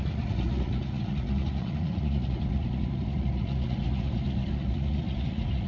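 Red high-performance catamaran powerboat's engines idling with a steady, deep rumble as the boat idles slowly through the harbor.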